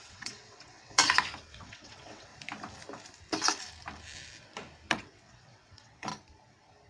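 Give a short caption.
Metal spoon stirring potato sticks into tomato-onion masala in a stainless steel pot, clinking and scraping against the pot's sides again and again at an uneven pace.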